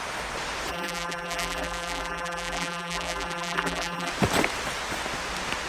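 A backpack being opened, giving a few light clicks and rustles from its buckles and fabric in the second half, over a steady hiss of woodland ambience.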